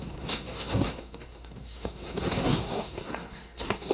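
Cardboard packaging being rustled and scraped while contents are pulled from a box, with a few light knocks.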